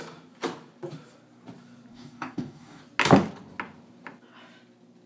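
Interior door being opened: the handle clicks and knocks, then the door slams shut about three seconds in, followed by a few lighter knocks.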